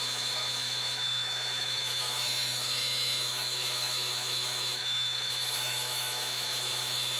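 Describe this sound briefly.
Angle grinder with a flap disc running at speed and sanding down cut-off plastic ribs on a UTV hood, a steady high whine over a low hum.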